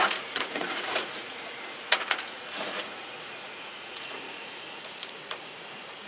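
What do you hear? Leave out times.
Potting handling sounds: coconut husk chips and a thin plastic orchid pot scraping and clicking as the plant is pressed into the pot. There are a few scattered clicks.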